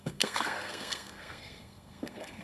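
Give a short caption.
Water lapping against a small fishing boat's hull under a faint steady low hum.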